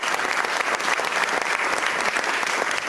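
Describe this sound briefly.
Audience applauding steadily and continuously.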